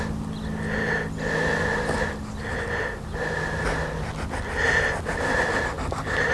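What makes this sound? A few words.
breathing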